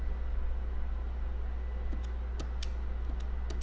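About six light, sharp metallic clicks, mostly in the second half, as fingers prod the carry-transfer parts of a Friden STW-10 mechanical calculator. The transfer's small ratchet is stuck, so it is not ratcheting. A steady low hum runs underneath.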